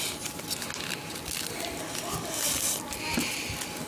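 Small sheet of paper being creased and folded by hand into an origami bird, with scattered crinkles and short rustles.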